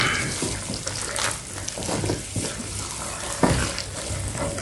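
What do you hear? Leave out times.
Hands mixing flour and water into bread dough in a large metal basin: faint, irregular squelching and rustling, with a few soft knocks.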